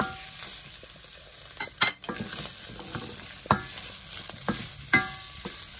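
Diced fatty meat and a pat of butter sizzling in a stainless steel pan while a wooden spatula stirs and scrapes it. Sharp knocks of the spatula against the pan come every second or so, some ringing briefly in the metal, the loudest about three and a half seconds in.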